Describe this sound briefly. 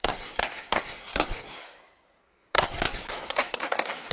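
Semi-automatic pistols firing at an outdoor range: several shooters at once in rapid, overlapping strings of shots that echo.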